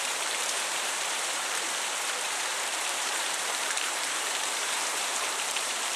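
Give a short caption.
Steady rain falling during a thunderstorm.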